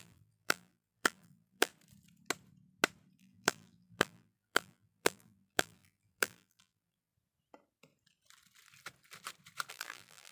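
A block of ice in a plastic bag being cracked with the butt of a knife handle: about a dozen sharp knocks, nearly two a second. After a short pause, the plastic bag crinkles and the broken ice crunches as it is squeezed by hand.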